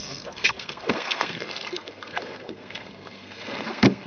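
A hooked walleye splashing at the surface beside a kayak, then a landing net plunging into the water to scoop it, with a sharp splash about four seconds in.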